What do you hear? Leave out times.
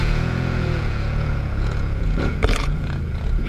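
Racing quad's engine, heard up close from on board, revving up and down as the rider works the throttle through tight trail.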